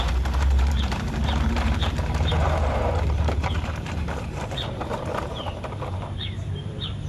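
Remote-control toy dump truck driving over dirt and pebbles: a low motor hum with crackling of grit under its tyres, the hum easing off about halfway through. Birds chirp repeatedly in short high notes.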